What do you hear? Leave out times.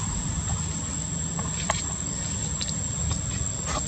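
Outdoor ambience: a steady low rumble under a constant high insect whine, with a few faint clicks.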